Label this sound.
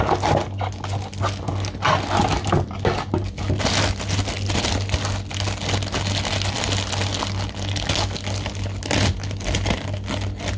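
plastic bag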